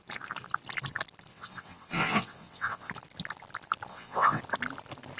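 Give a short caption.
Chicken curry bubbling in an open metal karai: a scatter of small pops and sputters.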